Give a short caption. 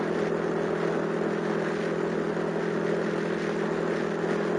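Yamaha XTZ125's single-cylinder four-stroke engine running at a steady cruising speed, its pitch unchanging, under a steady rush of wind and road noise.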